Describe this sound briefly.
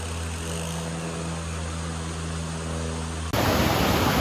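Water rushing through the opened paddles of a lock's top gate as the lock chamber fills.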